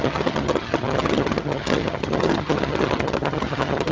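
Fireworks going off in a rapid, continuous barrage of crackling bangs and pops.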